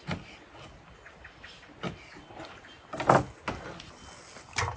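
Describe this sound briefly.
A few separate knocks and clatters, sharp and irregularly spaced.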